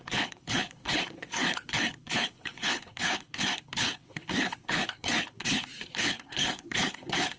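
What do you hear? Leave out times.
Fresh coconut half being grated by hand on a serrated metal coconut grater blade (kudkuran).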